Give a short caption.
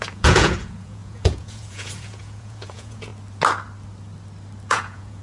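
A football struck hard with a Nike football boot.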